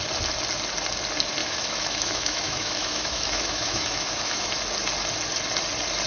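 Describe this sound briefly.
Chicken pieces frying over low heat in tomato masala in a steel pot.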